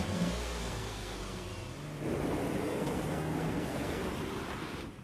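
A vehicle engine rumbling and revving, with a low pitch that rises and grows louder about two seconds in, then fades away near the end.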